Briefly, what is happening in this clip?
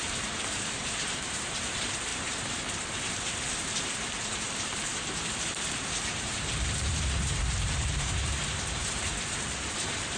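Steady rain falling and running off a house, a continuous hiss.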